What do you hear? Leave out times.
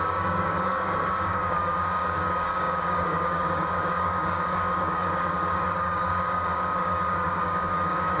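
Multirotor drone's electric motors and propellers whining steadily in flight, picked up by its onboard camera: a high whine that wavers slightly in pitch, over a steady low hum.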